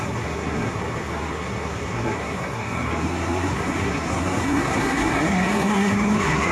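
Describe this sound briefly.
Natural-gas McNeilus front-loader garbage truck running its engine and hydraulics as the lift arms come down from the dump.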